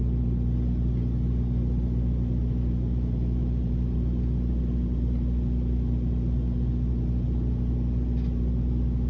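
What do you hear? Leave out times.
Turboprop airliner in cruise, heard from inside the cabin beside the propeller: a loud, steady drone with several fixed low tones that holds unchanged throughout.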